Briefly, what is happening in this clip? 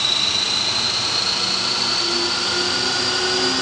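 Electric CopterX 450 Pro RC helicopter spooling up.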